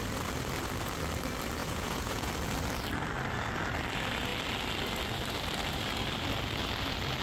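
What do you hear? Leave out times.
Steady rain falling on wet paving, an even hiss throughout.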